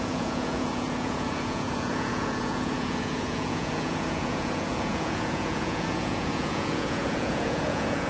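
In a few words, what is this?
truck engine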